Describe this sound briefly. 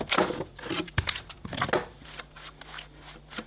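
About two dozen sharp, irregular blows struck on a wooden stump to split off its sawn top.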